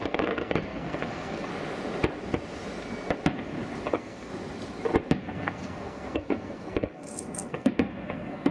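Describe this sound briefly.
Fireworks display.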